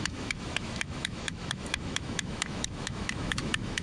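A metal chokka (squid) mallet tapping an alikreukel (giant periwinkle) shell to crack it open for bait, in quick, even strikes at about four a second. Wind and surf rumble underneath.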